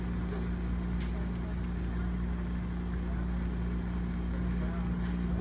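Steady low electrical hum, with faint handling noises as fingers roll and shape a small piece of pink dental wax, and one sharp click near the end.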